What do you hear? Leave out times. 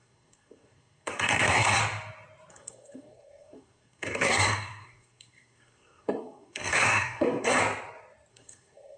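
Pen tracing around a cardboard template on a thick plastic CR eyeglass lens: about six short scratching strokes and taps of the pen tip on the lens.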